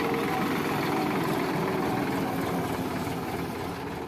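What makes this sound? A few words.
tractor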